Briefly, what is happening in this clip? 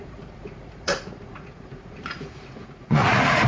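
Kitchen handling sounds: scattered knocks and clatters of dishes and utensils on a counter.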